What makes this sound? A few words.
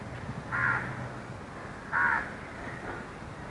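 animal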